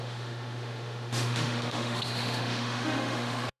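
Steady low hum and background noise in a large gym. The noise steps up about a second in, with a couple of faint clinks, and drops out briefly just before the end.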